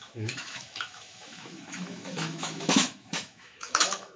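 Close-up eating sounds of sauced fried chicken lollipops eaten by hand: wet chewing, lip smacks and finger licking. Scattered sharp clicks, the loudest about two and a half and three and a half seconds in, with a short low hum about one and a half seconds in.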